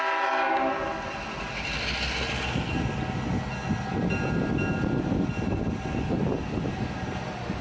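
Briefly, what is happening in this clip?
EMD GP7 diesel-electric locomotive with a 16-cylinder EMD 567B prime mover passing, its air horn sounding a chord of several tones.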